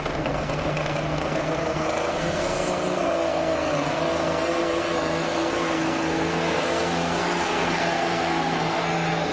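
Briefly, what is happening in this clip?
Caterpillar diesel engine of a Peterbilt pulling semi running hard under load, dragging a weight-transfer sled.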